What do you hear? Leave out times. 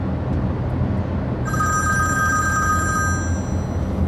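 A rush of noise swells steadily and cuts off suddenly, giving way to the steady low drone of a car's cabin on the move.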